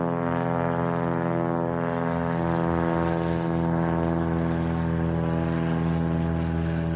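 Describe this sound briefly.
Floatplane's propeller engine at full takeoff power.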